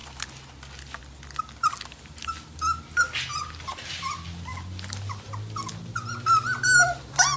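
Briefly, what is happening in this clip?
A litter of four-week-old sheepadoodle puppies at play, giving many short high squeaks and yips scattered throughout over a low rumble.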